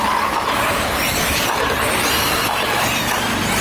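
Electric RC truggies racing on a dirt track, their motors whining up and down in pitch with the throttle, over a steady low rumble.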